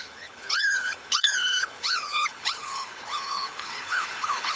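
Four-week-old Portuguese Water Dog puppies whining, a run of about ten high-pitched cries. The first few are longer and louder, each rising and then held. The later ones are shorter, quicker and fainter.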